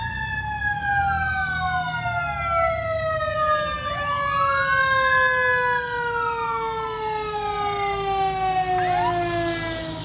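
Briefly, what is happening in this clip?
Fire engine sirens sounding as the rescue engine approaches and passes.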